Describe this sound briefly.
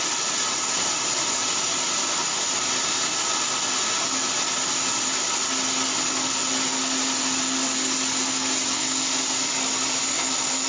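Electric band sawmill running steadily as its blade cuts through a log, a constant hiss of the cut over a steady motor hum.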